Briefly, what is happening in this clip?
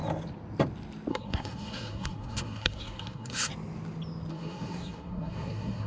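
Knocks and rattles of a landing net and hands handling a freshly caught largemouth bass in a small boat.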